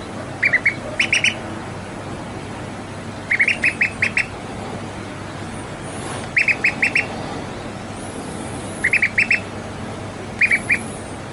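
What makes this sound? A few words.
duckling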